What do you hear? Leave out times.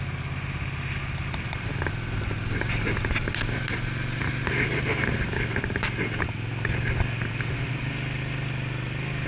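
1982 Honda CX500's water-cooled V-twin running steadily under way.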